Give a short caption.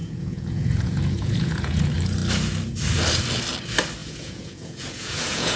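Hands squeezing large foam sponges soaked in a sudsy soap mix.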